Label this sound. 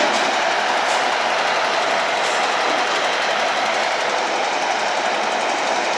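truck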